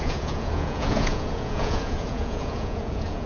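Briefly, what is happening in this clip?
Irisbus Crossway LE 12M bus on the move, heard from the driver's cab.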